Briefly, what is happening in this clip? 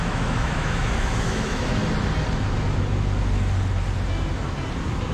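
Street traffic noise.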